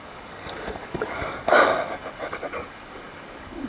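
A person's short breathy laughter as a red howler monkey climbs onto her back, with the loudest breath a little before two seconds in.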